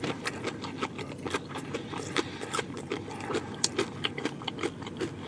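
Chewing a fried, breaded mozzarella stick with marinara sauce: faint, irregular clicks and crackles a few times a second.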